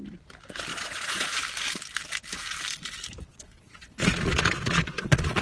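Paper food wrapper crinkling and rustling as it is handled, in two spells of about two seconds each, the second with a few light knocks.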